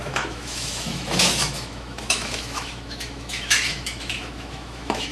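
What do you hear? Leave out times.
Kitchen utensil noises while flour is measured: a blue plastic measuring cup tapping and scraping against a glass mixing bowl. There is a string of light clicks and taps.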